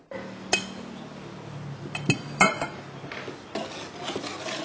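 Kitchen dishes and utensils clinking as they are handled on a table: one sharp clink about a second in, a quick cluster of three clinks around two and a half seconds in, then softer handling and rustling.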